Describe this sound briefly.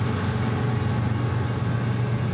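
Loaded tank-car freight train rolling past, its steel wheels clicking over the rail joints in a steady clatter.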